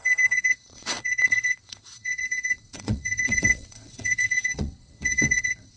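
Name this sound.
car warning chime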